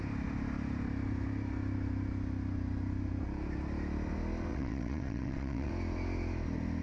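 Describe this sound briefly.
Single-cylinder four-stroke Honda trail bike engine heard onboard, its pitch rising and falling repeatedly as the throttle opens and closes.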